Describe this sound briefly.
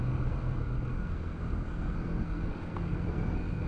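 Yamaha YB125SP's single-cylinder 125 cc engine running steadily while under way, with wind rushing on the bike-mounted microphone.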